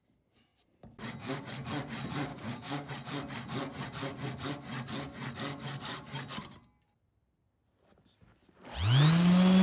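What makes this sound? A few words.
hand saw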